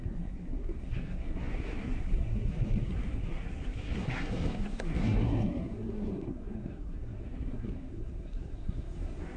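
Wind noise from the airflow of a paraglider in flight, buffeting the camera's microphone as a steady low rush. It swells for a moment in the middle.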